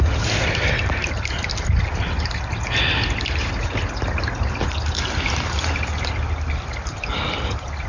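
Shallow creek water trickling faintly over stones, under a steady low rumble, with a few faint knocks, one a little louder about two seconds in.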